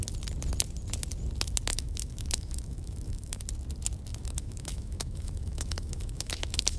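Wood campfire crackling, with rapid irregular pops and snaps over a low steady rumble, and one sharper pop at the very end.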